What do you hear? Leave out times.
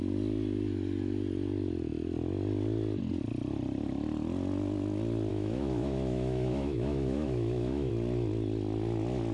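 Pit bike engine pulling away in first gear, revving up and down repeatedly under load.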